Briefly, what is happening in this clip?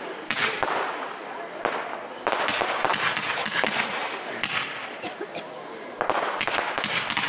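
Aerial fireworks bursting overhead: runs of sharp bangs and crackles come in about four clusters, with a crackling hiss between them as the stars burn out.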